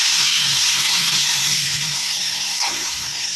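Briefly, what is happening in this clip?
Pointed gourd and potato sizzling in oil in a metal kadai as a metal spatula stirs them.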